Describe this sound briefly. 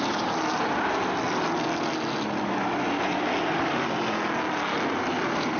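Several short-track race trucks' engines running as they lap the oval, a steady drone whose pitch rises and falls as they come around.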